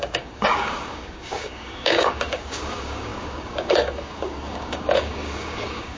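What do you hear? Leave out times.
Irregular knocks and clicks of hand tools and parts being handled while screws are tightened on the wooden case of a kite-line winding machine.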